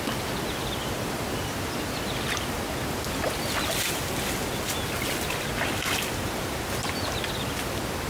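A hooked fish splashing at the surface of a pond against a fishing line: a scattering of short splashes, the loudest about three and a half and five and a half seconds in, over a steady outdoor hiss.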